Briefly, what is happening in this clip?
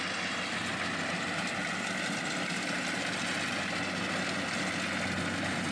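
Diesel engine of a Kubota DC-70 Plus rice combine harvester running steadily as it harvests, with a constant low hum.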